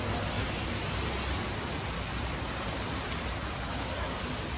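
Steady hiss of rain and wet road noise over a low vehicle rumble.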